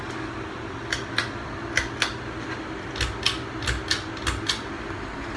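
A Clarkston II ceiling fan running with a low, steady motor hum. Over it comes a string of sharp clicks in pairs, five pairs about a second apart, from about half a second in until near the end.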